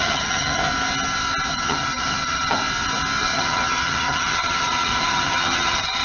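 Two Zemismart M027 smart curtain motors running along the curtain rod, a steady electric motor whine, as they travel toward the close limit set on them.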